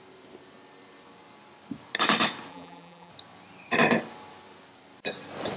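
Silicone spatula scraping and clinking against a glass mixing bowl as thick batter is stirred, in short separate strokes about two seconds in, about four seconds in, and again near the end.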